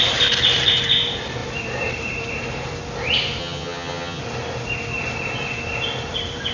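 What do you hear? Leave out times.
A songbird singing in the woods.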